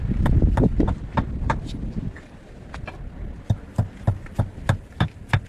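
A hammer striking seeds or grain on a flat stone slab in sharp, regular knocks, about three a second, from about three and a half seconds in. Before that, a low rumbling noise with scattered clicks.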